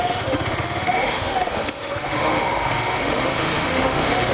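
Yamaha Factor 150's single-cylinder four-stroke engine running at low speed as the motorcycle rolls slowly, its pitch rising and falling a couple of times.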